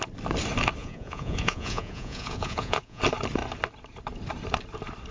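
Irregular clicks and scrapes of movement and handling noise on a head-mounted action camera, with footsteps on a hard tennis court, over a low rumble of wind on the microphone.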